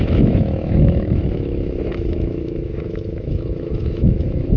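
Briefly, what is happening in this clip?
A small engine running steadily at an even pitch, under low, irregular rumbling gusts of wind on the microphone and a few sharp knocks.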